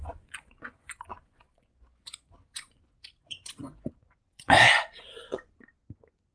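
Close-up mouth sounds of a person chewing a mouthful of rice and side dishes: soft, wet clicks and smacks, with one louder, fuller noise just before five seconds in.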